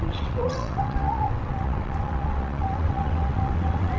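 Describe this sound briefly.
African grey parrot whistling.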